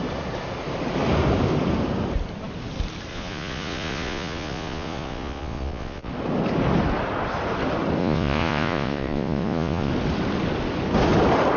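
Sea surf washing up a pebble shore and drawing back, swelling and ebbing every few seconds, with wind buffeting the microphone.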